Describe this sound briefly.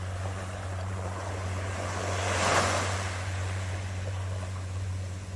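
A small sea wave washing up onto a sandy beach.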